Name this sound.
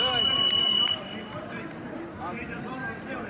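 time signal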